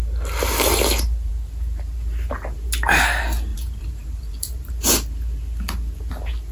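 Slurping broth from a bowl, twice: about half a second in and about two and a half seconds in. Between and after come chewing and small wet mouth clicks.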